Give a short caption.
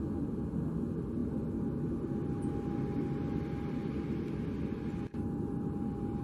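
Twin rear-mounted turbofans of a Cessna Citation business jet running at taxi power: a steady rushing sound with a constant whine.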